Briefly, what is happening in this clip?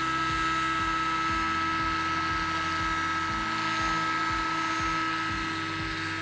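Electric 1/5-scale RC Huey helicopter hovering: a steady whine from its electric motor and drivetrain over the rapid low beat of the main rotor blades.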